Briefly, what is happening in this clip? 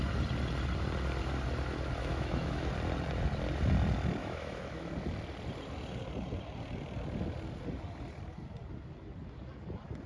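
SeaRey LSX amphibious aircraft's pusher engine and propeller running at taxi power as it taxis past. The engine sound swells and eases a few times.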